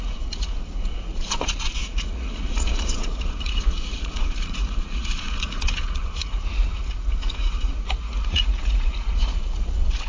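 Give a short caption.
Wading and handling a wire-mesh crab scoop net in shallow water: irregular water sloshing and splashing with scattered clicks, knocks and rattles from the net and crabs, over a steady low rumble.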